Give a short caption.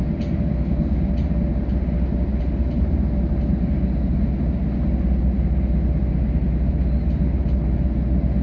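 Passenger train running at speed, heard from inside the carriage.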